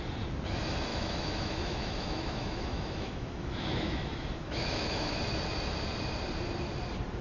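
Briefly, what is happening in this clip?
A large globe-print balloon being blown up by mouth.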